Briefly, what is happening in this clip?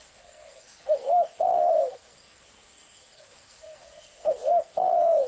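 Spotted dove cooing.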